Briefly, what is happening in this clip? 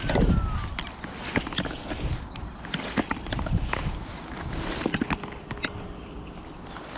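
Fly line being stripped in by hand through the rod rings on a fly rod.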